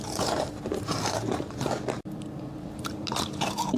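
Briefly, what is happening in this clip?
Close-miked crunching and chewing of crystal jelly candy (kohakutou), its sugar crust crackling with each bite.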